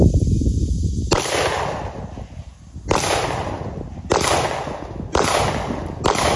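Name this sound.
handgun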